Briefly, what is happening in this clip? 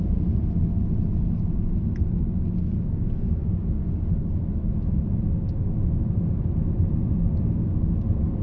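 Steady low rumble of a car's engine and tyres on a paved road, heard from inside the cabin, with a few faint clicks.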